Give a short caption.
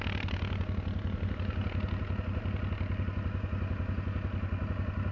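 An ATV engine idling with an even low pulsing beat.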